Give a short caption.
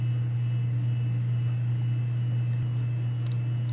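Steady low mechanical hum with a thin high whine above it, unchanging throughout.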